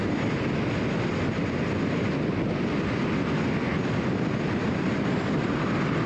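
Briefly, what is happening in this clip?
Steady road and tyre noise of a car driving at highway speed on a freeway.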